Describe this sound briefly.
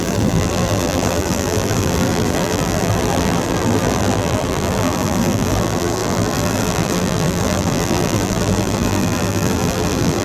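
Double-stack intermodal freight train passing at a steady speed: a continuous, even noise of steel wheels rolling on the rails under the long string of container-laden well cars.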